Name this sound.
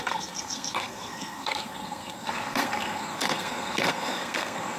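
hoe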